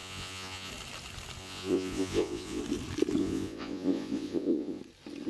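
Chunks of green papaya, carrot and potato sizzling in hot soybean oil and garlic in a large stainless steel pot. From about one and a half seconds in, a wooden spoon stirs them, scraping and knocking against the pot.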